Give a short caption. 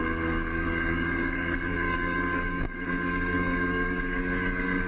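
Yamaha DT50M's 50 cc two-stroke single-cylinder engine running steadily at cruising speed under the rider.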